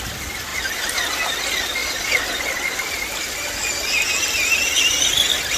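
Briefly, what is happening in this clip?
Electric RC rock crawler's motor and drivetrain whining.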